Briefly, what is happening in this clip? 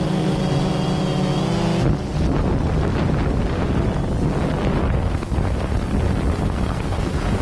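Multirotor drone's motors and propellers humming steadily, with wind buffeting the onboard microphone.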